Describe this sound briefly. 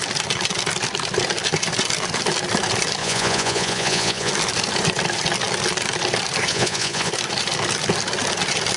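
Child's bicycle ridden on asphalt, heard close up from the bike itself: steady tyre noise on the pavement with a constant mechanical rattle.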